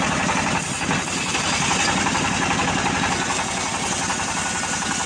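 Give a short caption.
Homemade bandsaw mill ripping a teak log lengthwise: the machine runs steadily under load while the blade rasps through the wood.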